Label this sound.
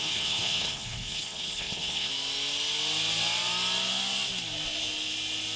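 motorcycle exhaust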